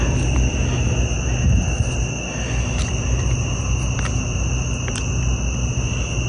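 Steady chorus of night insects, two unbroken high tones holding throughout, with a soft low thump about one and a half seconds in.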